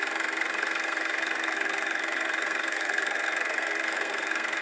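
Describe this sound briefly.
Super 8 film projector running: a steady mechanical whir with several fixed tones that carries on unchanged through the cuts in the film.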